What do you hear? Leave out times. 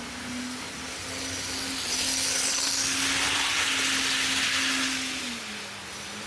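HO scale model train running laps on a layout: a steady electric motor hum that dips slightly in pitch now and then.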